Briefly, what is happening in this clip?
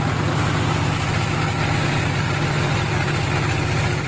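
Band sawmill running with a loud, steady machine hum.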